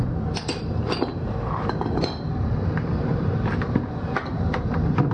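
Scattered sharp metallic clinks and knocks of tools and a bucket being handled, over a steady low hum.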